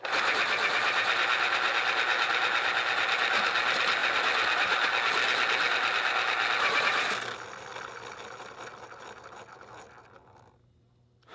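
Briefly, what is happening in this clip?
Electric pencil sharpener grinding a wooden pencil.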